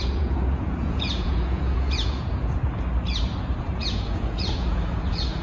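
A bird calling over and over: short, high notes that each slide downward, about one a second, over a low rumble.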